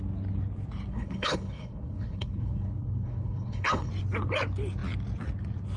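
Pug puppy giving three short, high barks: one about one and a half seconds in, then two close together around four seconds in.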